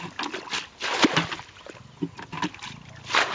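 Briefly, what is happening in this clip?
A plastic bucket scooping muddy water from a shallow pit and pouring it out onto the ground, bailing the pit out.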